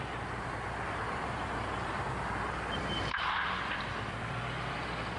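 Steady low hum and hiss of an old recording, broken about three seconds in by a single sharp crack of a bat hitting a pitched baseball, a hit that goes for a ground ball.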